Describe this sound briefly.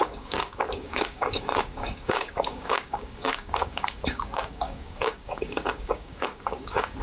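Close-miked biting and chewing of frozen ice-cream bars: crisp crunches and sharp clicks in quick, irregular succession throughout.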